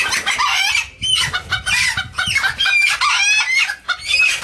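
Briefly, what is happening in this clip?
Chickens clucking and calling continuously at close range, with a few short lulls.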